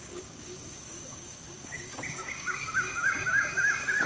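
Night insects shrilling steadily in mangrove. About halfway in, an animal starts a repeated chirping call of quick rising-and-falling notes, about three a second, louder than the insects.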